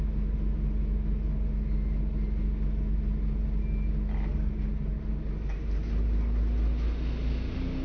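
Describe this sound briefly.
Alexander Dennis Enviro 400 MMC bus engine running steadily at low revs, heard from inside the passenger cabin.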